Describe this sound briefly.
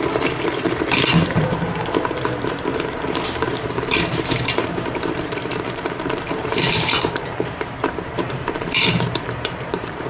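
Steel spoon clinking and scraping against the inside of a metal pressure cooker as pieces of mutton liver, kidney and heart are stirred into a wet green masala paste. The clinks come at irregular moments.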